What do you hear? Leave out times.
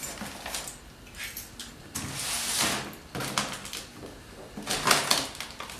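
Cardboard box being handled while its brown packing tape is picked at and peeled open.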